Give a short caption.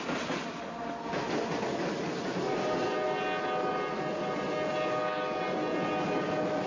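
Air horn of a GE ES44AC diesel freight locomotive blowing three blasts.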